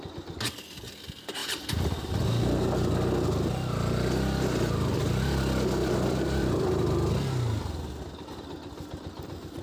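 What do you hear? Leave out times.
Bajaj Pulsar NS160's single-cylinder engine revved in several long bursts, each rising and falling in pitch, with short pauses between them. The motorcycle is stuck in loose stones and is being throttled to drive it free.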